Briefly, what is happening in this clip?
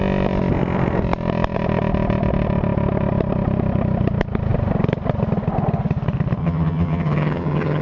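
Minibike's Honda GX160 single-cylinder four-stroke engine held at steady high revs at speed.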